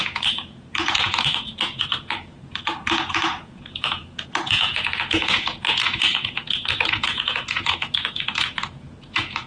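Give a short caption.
Typing on a GNAP 2.0 40% mechanical keyboard with Gateron Milky Black linear switches lubed with Krytox 205g0, an FR4 plate, foam dampening and TEX ADA keycaps.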